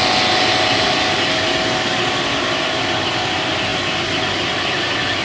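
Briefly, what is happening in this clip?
Stretch film making machine running: a steady mechanical hum and whir with several steady tones.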